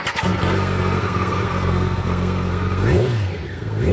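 Kawasaki ZZR1400's inline-four engine idling, then blipped twice on the throttle near the end, each rev rising and falling quickly in pitch. It is loud even at idle.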